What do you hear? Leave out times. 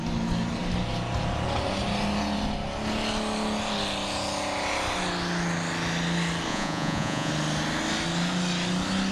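A CBT Pro Stock pulling tractor's diesel engine runs at high revs under heavy load as it drags the weight-transfer sled, steady and loud.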